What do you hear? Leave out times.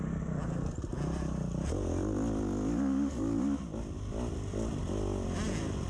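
2012 KTM 250 XC-F dirt bike's single-cylinder four-stroke engine being ridden, its pitch rising and falling repeatedly with the throttle.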